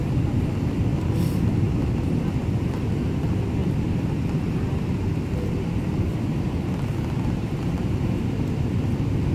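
Steady low roar of engine and airflow noise inside the cabin of a Boeing 777-300ER with GE90-115B engines, heard from a window seat over the wing on approach.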